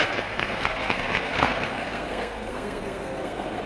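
Crowd noise from a bullring audience: a steady hubbub with scattered clapping on an old newsreel soundtrack.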